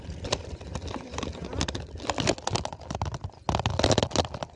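A bicycle rattling and knocking as it rides over rough pavement, with a dense run of rapid knocks near the end as it rolls over a brick street.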